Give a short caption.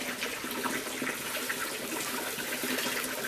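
A steady rush of running water.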